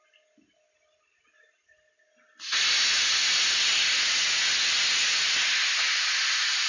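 Air plasma cutter torch on an ArcDroid CNC table starting up about two seconds in, then a loud, steady hiss of the plasma arc and air jet as it cuts through sheet metal.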